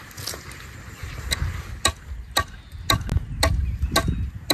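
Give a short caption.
Gloved hands scraping and rubbing in loose soil while digging a planting hole and setting a seedling.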